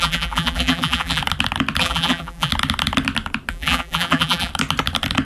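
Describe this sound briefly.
Fast typing on a FEKER68 mechanical keyboard fitted with Holy Panda–clone switches (Huano Iceblue stems and springs in Gateron housings, lubed with Krytox 105) and Olivia-clone keycaps.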